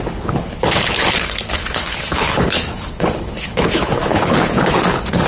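Someone rummaging through their belongings in search of a letter: irregular rustling with small knocks and clinks of items being pushed about.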